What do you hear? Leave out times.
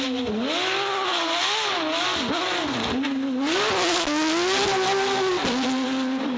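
Porsche 911 GT3 rally car's flat-six engine driven hard, its note climbing and dropping repeatedly through gear changes and lifts.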